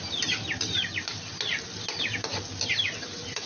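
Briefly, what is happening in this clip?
Sliced tomatoes and onions sizzling in hot oil in an aluminium wok. A metal spatula scrapes and clinks against the pan many times as they are stirred.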